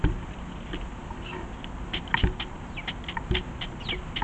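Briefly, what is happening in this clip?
A pigeon's beak pecking seed on a wooden bird-table tray: rapid, irregular taps.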